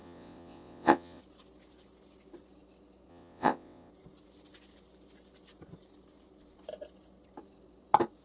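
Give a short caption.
Gloved hands working cure-coated goose breasts and setting them into a ceramic baking dish.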